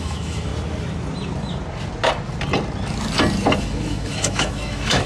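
Sharp clinks and knocks of metal brake parts being handled as a brake caliper is fitted back over the disc on a car's front hub. There are several, starting a little past one and a half seconds in, over a steady low hum.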